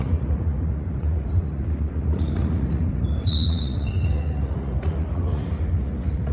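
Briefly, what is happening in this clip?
Basketball game sounds on a hardwood gym floor: a ball bouncing in scattered knocks and sneakers squeaking in short high squeals.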